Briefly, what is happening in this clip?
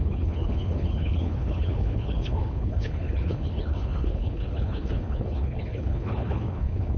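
Birds chirping, many short calls scattered throughout, over a steady low rumble.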